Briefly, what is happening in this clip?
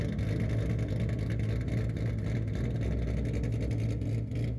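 Ford Mustang GT's Coyote 5.0 V8 running loudly and steadily through long-tube headers and an X+H pipe with no mufflers or resonators.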